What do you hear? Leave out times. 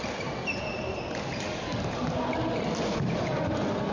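Badminton play on an indoor court floor.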